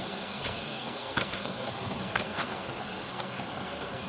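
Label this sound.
hoe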